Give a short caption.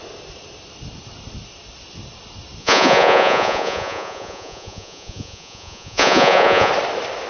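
Bushmaster ACR rifle fired at a distant steel plate: the trailing echo of one shot.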